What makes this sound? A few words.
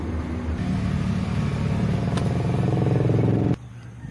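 vehicle engine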